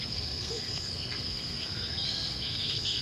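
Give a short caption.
A steady high-pitched insect drone, with many short bird chirps and whistles scattered over it.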